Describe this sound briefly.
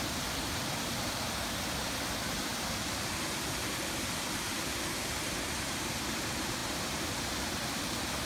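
Water pouring over a low concrete river weir into the pool below: a steady, unbroken rush of falling water.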